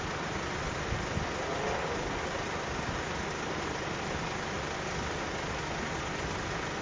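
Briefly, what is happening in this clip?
Steady hum of road traffic, with cars idling while they wait at the closed level crossing.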